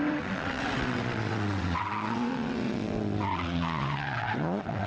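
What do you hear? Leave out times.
Rally cars on a stage, including a Ford Escort Mk2 and a BMW 3 Series, with engines revving hard and repeatedly rising and falling in pitch as they shift up and down through the gears, and tyres skidding through the corners.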